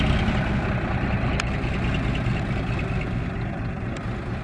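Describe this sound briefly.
Diesel dump truck engine running under load while its hydraulic hoist raises the tipper bed to dump a load of dirt.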